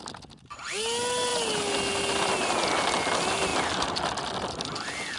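Loud rumble and rattle of a small vehicle's wheels running over rough, gravelly asphalt. A motor revs up and back down twice, its pitch rising and falling, with a thin, very high steady whine above it.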